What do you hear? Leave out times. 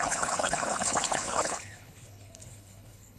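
Open wood fire crackling under a pan of bubbling egg curry.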